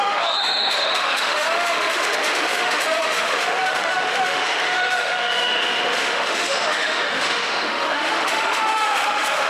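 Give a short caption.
Handball bouncing and slapping on a wooden sports-hall floor as players dribble and pass, over the steady noise and shouting of the crowd in the hall.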